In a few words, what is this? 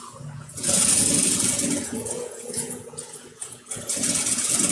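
sewing machine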